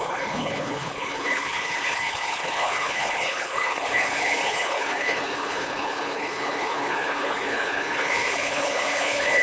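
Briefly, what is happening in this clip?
Handheld hair dryer running steadily with a constant hum, blowing on a freshly bathed dog.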